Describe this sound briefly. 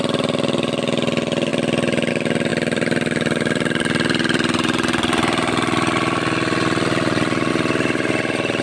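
Hand tractor (power tiller) engine running steadily as it tills a flooded rice paddy. Its level steps up and down abruptly a few times.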